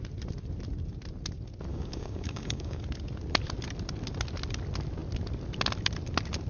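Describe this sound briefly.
Wood and paper fire burning in a metal fire tray.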